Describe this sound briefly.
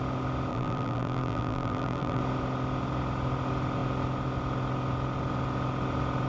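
Piston engine and propeller of a single-engine light aircraft running steadily in flight, a loud even drone with a low steady hum.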